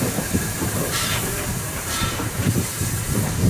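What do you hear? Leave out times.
Caledonian Railway No.419, an 0-4-4T steam tank locomotive, running away along the track: a steady steam hiss with scattered wheel clicks, fading as it draws away.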